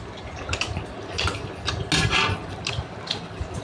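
Close-miked eating sounds: scattered lip smacks and mouth clicks as a man chews chicken rendang and rice eaten by hand, with one louder smack about two seconds in.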